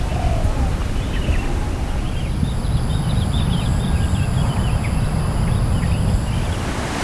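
Seaside nature ambience: a low steady rumble of surf and wind, with a flurry of quick, high bird chirps from about one and a half seconds in until near the end.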